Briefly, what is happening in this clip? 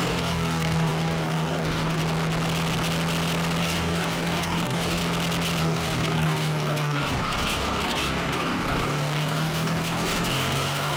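2000 Suzuki SV650's 645 cc V-twin engine running loud at cruising speed.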